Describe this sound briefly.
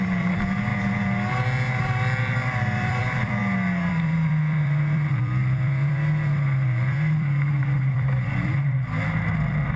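Snowmobile engine running hard, heard close up from its hood.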